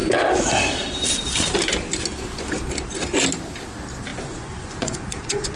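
Scattered clicks and knocks of tools and small parts being handled during repair work, with a sharp knock at the very start and another knock about three and a half seconds in.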